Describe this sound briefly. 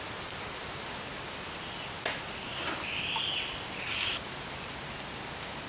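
Three sharp knocks of a stone slab and wooden tools being handled and set down on hard ground.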